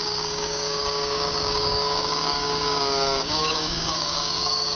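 Handheld corded power saw cutting a sheet of Lexan polycarbonate: a steady motor whine that drops lower about three and a half seconds in and stops at the very end.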